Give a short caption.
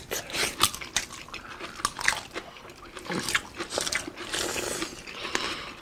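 Close-up eating sounds from several people: chewing with many short, irregular crunches as crispy deep-fried pork belly (bagnet) and rice are bitten and chewed.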